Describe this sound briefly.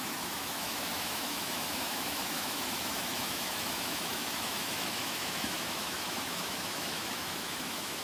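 Mountain stream and waterfall rushing steadily, an even hiss of running water.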